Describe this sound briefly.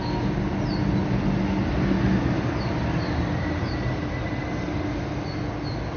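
A vehicle's steady low rumble and hum, while a small bird gives short high chirps several times.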